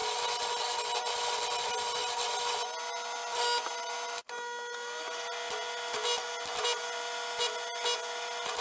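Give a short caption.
Stick welding with a Sears Craftsman 100-amp AC arc welder: the electrode arc crackles and sizzles over a steady hum.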